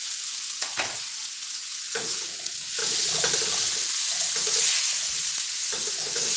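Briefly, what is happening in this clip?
Diced onion, red pepper and broccoli sautéing in a nonstick skillet: a steady sizzle, with the irregular scrape and tap of a spatula stirring them against the pan.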